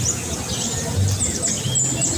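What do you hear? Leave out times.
Outdoor garden ambience: small birds chirping on and off in short high runs over a low, uneven rumble.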